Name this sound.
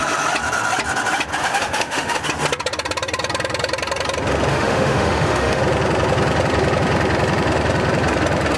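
generator engine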